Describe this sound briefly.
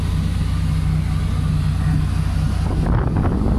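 Steady low drone of the Coral Queen passenger ship's engines, heard on the open deck.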